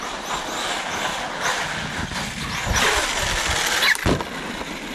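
Electric RC monster truck running through wet snow: a whining motor rises and falls over a rushing haze of tyre and snow noise, then a loud thump about four seconds in.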